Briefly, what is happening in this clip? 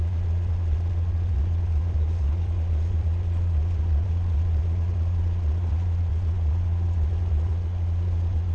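Cessna 172R's four-cylinder Lycoming engine and propeller running at a steady power setting, a loud, unbroken low drone heard inside the cabin.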